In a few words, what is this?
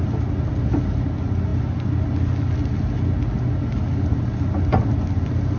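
frying egg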